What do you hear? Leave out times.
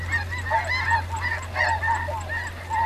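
A huge flock of snow geese calling overhead: a dense, unbroken din of overlapping high honks.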